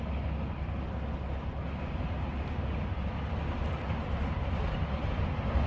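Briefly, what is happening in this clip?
Lockheed P-38 Lightning's twin Allison V-1710 V12 engines running at idle: one engine runs alone.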